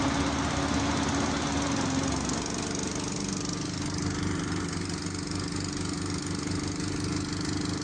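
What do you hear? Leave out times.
Diesel engine of an F15 pick-and-carry crane running steadily under load while the crane lowers a precast concrete chamber.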